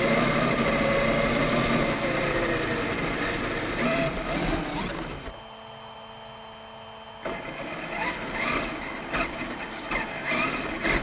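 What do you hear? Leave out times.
Traxxas E-Maxx electric RC monster truck driving hard over grass, its motors and drivetrain whining up and down in pitch with the throttle.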